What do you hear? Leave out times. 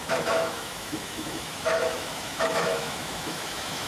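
Hr1 'Ukko-Pekka' steam locomotive rolling slowly in.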